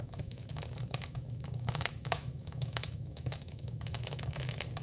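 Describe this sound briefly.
Hinoki cypress wood fire crackling, with frequent sharp pops and snaps over a low steady rumble.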